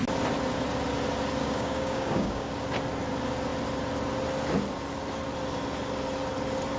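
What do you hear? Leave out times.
Engines running steadily at a concrete pour: the small petrol engines of poker vibrators and the concrete pump.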